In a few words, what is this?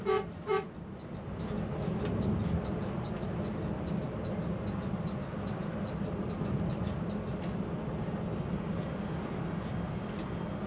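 bus horn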